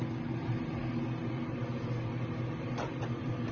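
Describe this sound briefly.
Steady low mechanical hum while gravy is poured from a pot into a saucepan on a gas stove.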